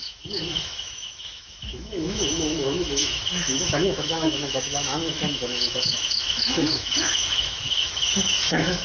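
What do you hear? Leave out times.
Steady night-time chirring of crickets.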